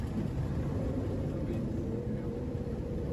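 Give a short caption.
ATR 72-500 cockpit noise during the landing rollout: the Pratt & Whitney PW127 turboprop engines and propellers give a loud, steady rumble mixed with the rush of air, easing off slowly as the aircraft slows.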